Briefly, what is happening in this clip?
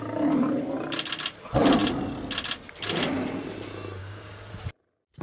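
Lions roaring.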